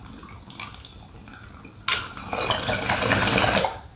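Water bubbling in a glass bong as a hit is drawn through it. It starts about two seconds in, grows louder and stops abruptly just before the end.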